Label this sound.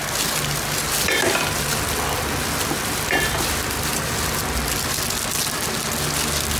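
plastic gloves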